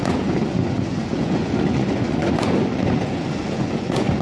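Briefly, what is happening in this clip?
Many fireworks going off at once, their bangs and crackles overlapping into a constant rumble.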